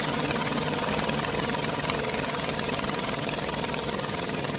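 Cordless impact wrench hammering steadily on a bolt on top of a diesel engine's head, a fast even rattle that starts abruptly.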